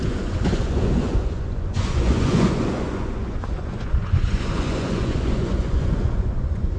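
Small sea waves washing onto a pebble beach, swelling twice, with wind rumbling on the microphone.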